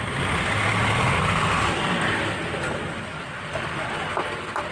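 A road vehicle passing by, its noise swelling and fading over a few seconds. Near the end come four sharp plastic clicks as the opened phone's frame is handled.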